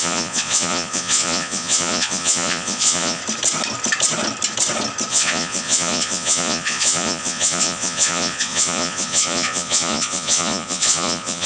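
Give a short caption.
Old black horizontal diesel engine running steadily with an even, rapid beat.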